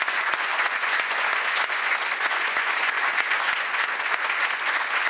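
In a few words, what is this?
applause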